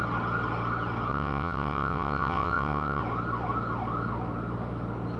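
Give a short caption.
Emergency-vehicle siren going by.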